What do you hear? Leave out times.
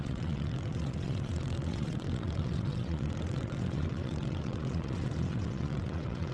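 Curtiss P-40 Warhawk's Allison V-12 engine running steadily at low power on the ground, a deep, even propeller-engine drone.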